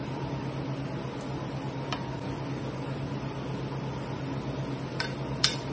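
Steady machine hum, with a few short sharp clicks of a metal spoon against the pan and tray, the loudest one near the end.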